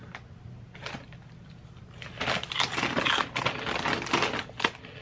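Crunchy snack being chewed close to the microphone: irregular crackly crunches, sparse at first and thickest from about two to four and a half seconds in.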